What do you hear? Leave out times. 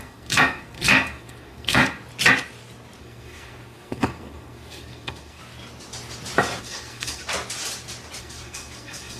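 Kitchen knife chopping cucumber on a wooden cutting board.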